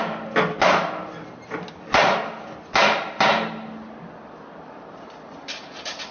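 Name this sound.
power hammer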